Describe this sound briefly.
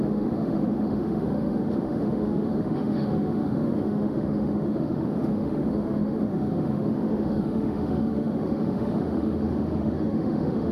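Cabin noise inside an Embraer ERJ-145XR regional jet on approach: a steady rush of airflow with the hum of its two rear-mounted Rolls-Royce AE 3007 turbofans.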